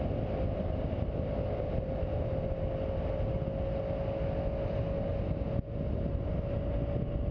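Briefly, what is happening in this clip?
Hyosung GT125's 125cc V-twin engine running at highway cruising speed, its pitch creeping slowly upward as the bike gains speed, under heavy wind rush on a helmet-mounted camera's microphone.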